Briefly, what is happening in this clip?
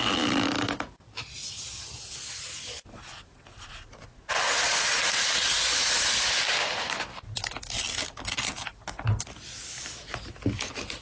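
Packing a parcel by hand: a cardboard mailer box is folded shut with scraping and rubbing.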